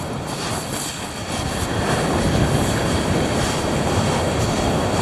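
Sea waves washing onto a shingle beach: a steady rushing noise.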